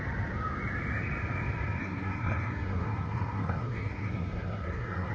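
Many birds calling at once: overlapping, steady held calls that start and stop, over a low background rumble.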